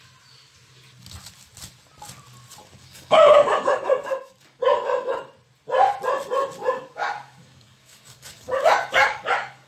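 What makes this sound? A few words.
dog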